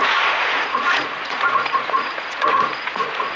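A deer fawn nosing and rubbing against a trail camera right at the microphone: an irregular run of scratchy rubs and light knocks of fur and muzzle on the camera housing.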